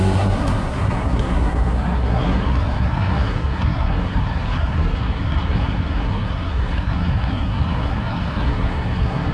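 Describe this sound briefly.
City street traffic heard from a moving bicycle, with wind noise on the microphone as a steady low rumble.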